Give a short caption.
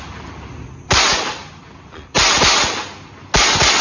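Walther P22 .22 LR semi-automatic pistol firing.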